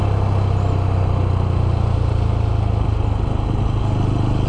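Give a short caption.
TVS Apache RTR 200 4V's single-cylinder engine running steadily while riding.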